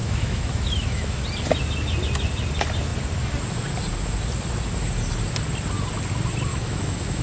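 Outdoor pond-side ambience: a steady, high-pitched insect drone, with a bird giving a short rapid trill about one and a half seconds in and a few other chirps, over a low rumble.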